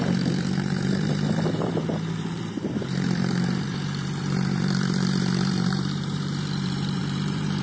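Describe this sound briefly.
John Deere 5045D tractor's three-cylinder diesel engine running steadily under load while pulling a rotavator through flooded paddy mud. Its note shifts a little in pitch now and then and grows louder as the tractor comes closer.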